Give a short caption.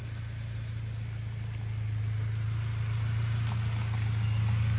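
2013 Subaru Outback driving past on a dirt track.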